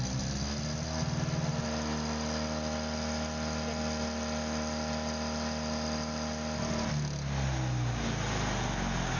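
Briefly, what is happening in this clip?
John Deere 820 tractor's four-cylinder gasoline pony starting motor running, freshly set in time after a distributor rebuild.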